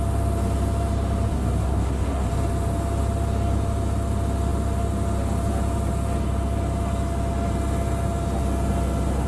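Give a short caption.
Grob G115E Tutor's four-cylinder Lycoming piston engine and propeller droning steadily in the cockpit.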